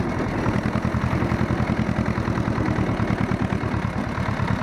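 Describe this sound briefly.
Ursus C-330 tractor's two-cylinder diesel engine running under load as the tractor is driven in tight turns, its firing pulses clearly heard. The engine note dips briefly a few times along the way.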